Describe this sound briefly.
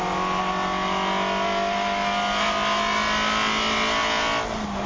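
Citroën Saxo race car's four-cylinder engine heard from inside the cabin at racing speed.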